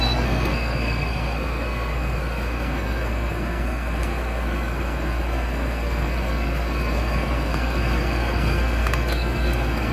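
Window air conditioner running steadily on low fan, with condensate water built up in its base pan being stirred and flung by the fan. The water is collecting even with the drain plug pulled, because of the high humidity. Two short high beeps sound, one just after the start and one near the end.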